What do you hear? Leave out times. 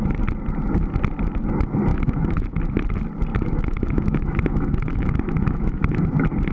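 Steady low rumble and rush on the microphone of a camera riding along on a fat-bike moving over snow, with no change or break throughout.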